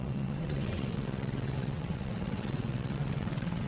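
A rental go-kart's engine running steadily at low, pit-lane speed, heard from on board the kart, with an even, slightly rattly low note.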